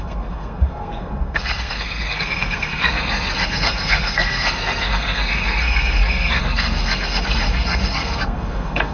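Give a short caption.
A round puck sharpening stone being rubbed along the steel edge of a hatchet head: gritty scraping strokes of stone on steel, in stretches broken by a few abrupt short breaks.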